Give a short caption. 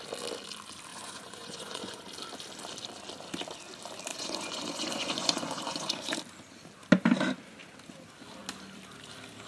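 Hands squeezing freshly grated coconut to press out coconut milk.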